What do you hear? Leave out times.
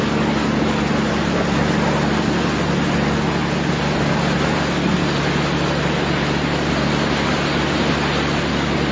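Steady low hum of a ship's engine, with a constant rush of wind and sea noise on the open deck.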